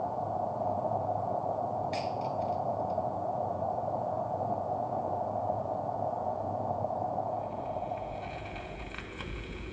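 Steady rushing hiss from a Gauge 1 live-steam model steam locomotive being fired up while its boiler pressure rises, with a sharp click about two seconds in. The rushing fades out about seven and a half seconds in.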